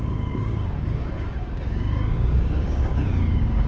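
Small motorcycle or scooter engine running on the move, getting louder about two seconds in as it pulls harder, with a high whine gliding up and down above it.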